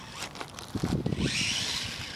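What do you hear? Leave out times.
Small electric motor and gears of a 1/24-scale Losi micro RC truck whining, with its tyres hissing on wet pavement; the sound swells and fades several times as the truck drives near and away.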